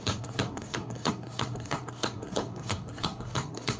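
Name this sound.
playing cards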